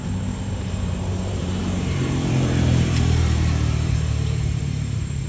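A motor vehicle's engine passing by, swelling to its loudest about two and a half seconds in and then fading away.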